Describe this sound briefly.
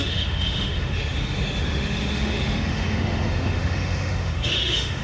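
Busy city street traffic.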